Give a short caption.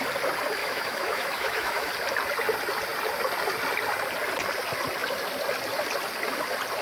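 Creek water running steadily.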